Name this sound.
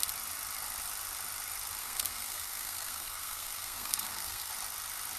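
film projector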